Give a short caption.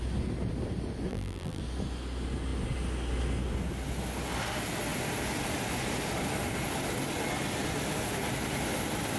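Wind buffeting the microphone with a low rumble.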